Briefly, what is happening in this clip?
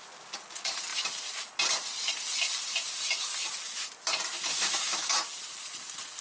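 Egg fried rice sizzling in a wok over a high flame, with a metal wok ladle repeatedly scraping and clanking against the wok as it is stirred. The frying hiss is steady, and the ladle strikes come irregularly throughout.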